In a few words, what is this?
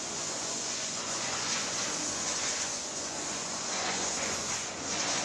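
blower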